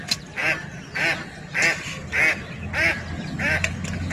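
A duck quacking over and over in a steady rhythm, about nine calls, one every half second or so.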